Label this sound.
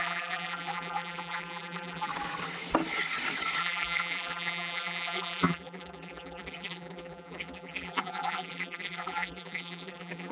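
frying pan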